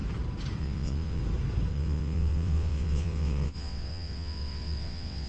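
Low road and engine rumble heard from inside a moving car's cabin. It cuts off suddenly about three and a half seconds in, giving way to a quieter low hum with a faint steady high tone.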